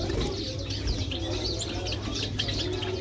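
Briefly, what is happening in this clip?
Small caged finches, pin-tailed whydahs among them, chirping in quick, high, overlapping notes, with wings fluttering as birds flit between perches. A steady low hum runs underneath.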